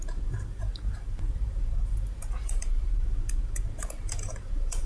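Light, irregular clicks and taps of a thin steel reballing stencil and a CPU chip being set and lined up in a magnetic reballing holder, with one sharper click about five seconds in. A steady low hum runs underneath.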